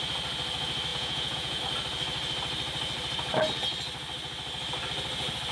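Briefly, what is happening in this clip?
Sawmill band saw running steadily with no log in the cut: a constant machine hum with a steady high whine.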